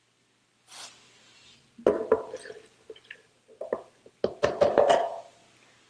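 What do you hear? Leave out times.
Evaporated milk poured from a metal measuring cup into a blender jar of flour: a few irregular splashes and plops.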